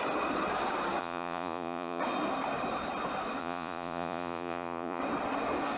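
Alstom Citadis electric tram passing close by on grass-covered track and moving away. Its wheels make a steady rolling noise on the rails, with several steady whining tones over it.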